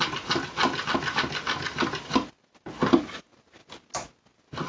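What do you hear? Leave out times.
A metal fork stirring rapidly and scraping inside a plastic pitcher, mixing lye solution to dissolve silk.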